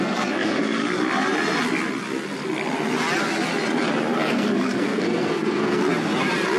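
Several off-road racing motorcycles running at once, their engines revving and wavering over one another in a dense, continuous drone. It grows louder about six seconds in.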